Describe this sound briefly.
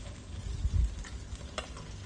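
Sliced onion and chopped garlic sizzling in oil in a nonstick wok while a slotted spatula stirs and scrapes them, a steady frying hiss broken by many short scrapes. A few sharper knocks of the spatula on the pan stand out, the loudest one late on.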